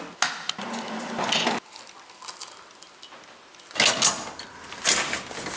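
Hands working an electric kettle: two sharp clicks and a short run of steady noise with a low hum that cuts off suddenly. Then, after a quiet pause, metal knocks and rattles about four and five seconds in as a bike rack is handled on a car's tow bar.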